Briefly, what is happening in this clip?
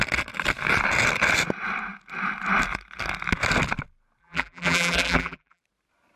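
Close scraping and knocking as an elephant's trunk and feet push, kick and flip a GoPro camera over dry sandy ground, in five bursts with short silent pauses between.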